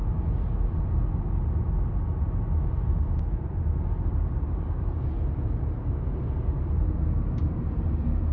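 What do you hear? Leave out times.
Cabin noise of an Audi A6 2.7 TDI V6 diesel with multitronic CVT accelerating at motorway speed: a steady low rumble of engine and road.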